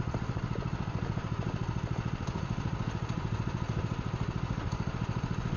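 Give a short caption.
A small engine running steadily at a low, even speed, its rapid firing pulses unbroken throughout.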